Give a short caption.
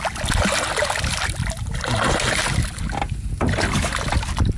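A hooked red drum thrashing and splashing at the water's surface in irregular bursts as it is worked into a landing net.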